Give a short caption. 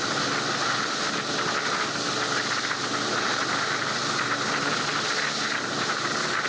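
Steady rushing hiss of wind and water streaming past a motorboat under way through choppy water, with a faint engine drone underneath.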